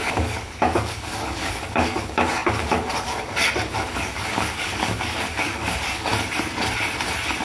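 Spatula scraping and stirring a thick, thickening milk peda mixture around a nonstick frying pan, in irregular strokes with occasional light knocks against the pan, over a low steady hum.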